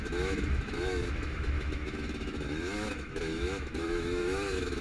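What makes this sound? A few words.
ATV engine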